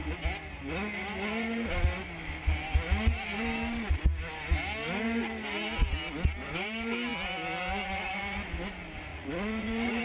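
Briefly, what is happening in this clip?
Honda CR125 two-stroke single-cylinder motocross engine, heard from on the bike, revving hard and dropping back again and again as the rider works the throttle and shifts.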